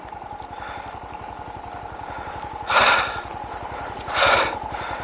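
Two heavy breaths close to the microphone, about three and four and a half seconds in, over the faint low pulsing of a motorcycle engine.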